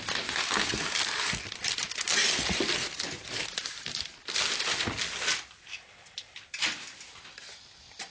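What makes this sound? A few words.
plastic bag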